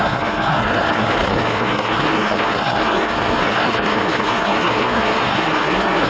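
Steady driving noise inside a kei one-box van on a wet road in heavy rain: tyres hissing on the wet asphalt, rain on the windshield and the engine running.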